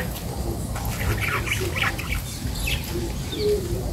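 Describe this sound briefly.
Wild birds giving short, scattered chirps.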